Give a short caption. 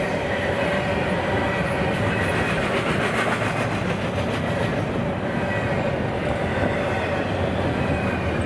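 Train rolling past, loud and steady: wheels rumbling and clattering on the rails, with a steady ringing tone and faint high wheel squeal over the top.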